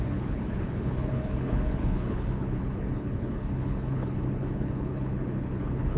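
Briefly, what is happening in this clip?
A car driving along a paved road, heard from inside the cabin: steady engine hum and tyre noise at an even level.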